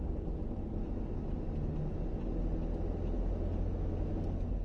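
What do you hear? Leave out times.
Tatra 8x8 truck's engine and drivetrain running steadily under way, heard from inside the cab as a low, loud drone.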